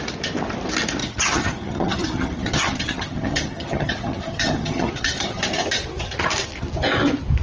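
Small plastic toy wheelbarrow rattling and clicking irregularly as a toddler pushes it over a concrete path, with the child's shuffling footsteps.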